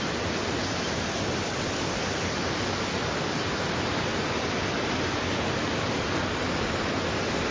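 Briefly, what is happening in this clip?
Steady, even rush of running water, without a break.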